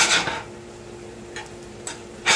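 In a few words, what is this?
fork and pan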